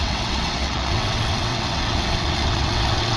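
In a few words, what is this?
tractor engine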